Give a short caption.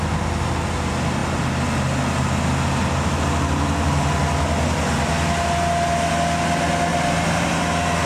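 Loaded light truck's diesel engine pulling steadily up a steep hill under a load of lightweight concrete blocks.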